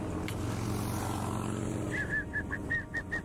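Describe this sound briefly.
Motorcycle engine running steadily under way, with wind noise on the rider's camera.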